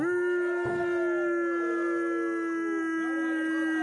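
A man's voice holding one long, drawn-out call on a single pitch for about four seconds, breaking off near the end: a ring announcer stretching out a wrestler's name.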